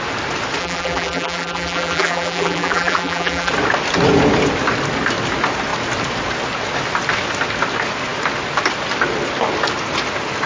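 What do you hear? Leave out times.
Steady rain falling.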